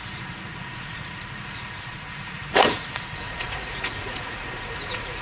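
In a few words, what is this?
golf club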